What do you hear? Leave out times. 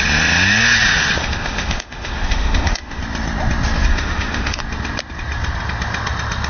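Husqvarna 3120, a big two-stroke chainsaw, run up to full throttle and held there while cutting into the base of a large tree trunk, in three long bursts.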